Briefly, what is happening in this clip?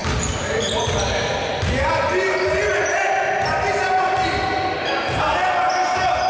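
Basketball being dribbled on a wooden gym floor, its repeated bounces echoing in a large hall, mixed with players' and bench voices.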